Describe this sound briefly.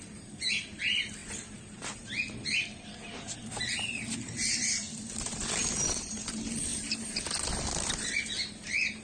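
Caged finches, Gouldian finches among them, chirping: many short, repeated calls.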